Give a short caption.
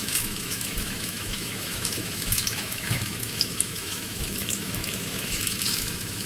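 Banana paniyaram batter balls deep-frying in a saucepan of hot oil: a steady sizzle with fine crackling and a few small ticks.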